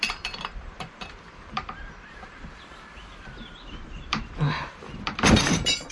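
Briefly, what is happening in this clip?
Metal tool clicking and clinking on a Partner 405 chainsaw's cylinder head as the spark plug is unscrewed.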